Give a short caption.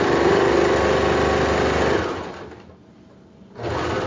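Baby Lock Imagine serger (overlock machine) stitching knit T-shirt fabric in a series of stop-start runs.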